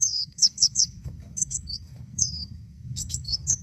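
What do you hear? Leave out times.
Kolibri daun (a sunbird) calling.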